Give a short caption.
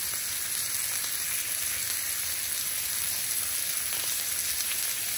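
Slabs of meat sizzling steadily on a ridged grill plate over a portable gas stove.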